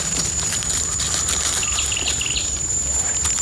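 Outdoor forest ambience: a steady high-pitched insect drone under a short run of chirping calls about halfway through, with a few faint clicks near the end.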